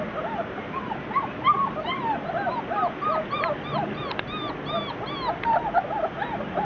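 Magyar Vizsla puppies whining and squeaking, many short rising-and-falling cries in quick succession and overlapping, growing busier from about one and a half seconds in.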